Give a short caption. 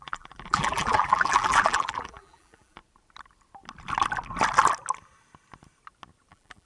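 Scuba diver breathing through a regulator underwater.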